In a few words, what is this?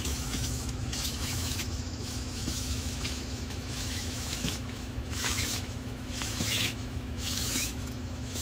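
tent fabric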